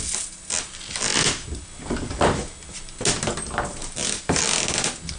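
Several separate knocks and clunks of equipment being handled and switched, the loudest about two and a half seconds in, over a low steady hum.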